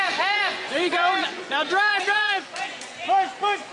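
Voices shouting short, loud calls one after another from the side of a wrestling mat, yelled coaching to a wrestler.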